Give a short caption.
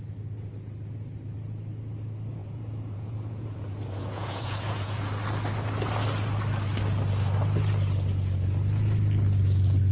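ATV (quad) engines droning as they ride across the gravel bar.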